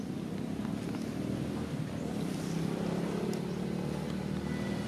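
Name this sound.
vehicle engine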